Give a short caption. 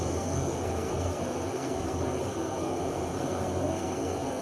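Steady background rumble and hiss.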